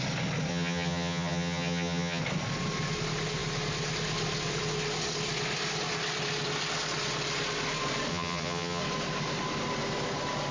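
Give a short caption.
Passenger train coaches rolling past on a curve, steel wheels clattering over the rail joints with a faint squeal from the wheels.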